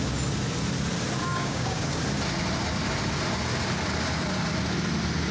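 Steady, loud rushing noise of a roadside fried-rice cart: the gas burner under the wok and rice frying in it, with passing road traffic.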